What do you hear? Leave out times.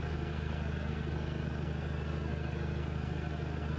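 GE 25-ton diesel locomotive engine running steadily with a low, even drone.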